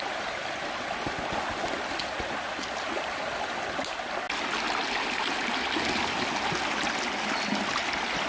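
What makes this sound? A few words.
stream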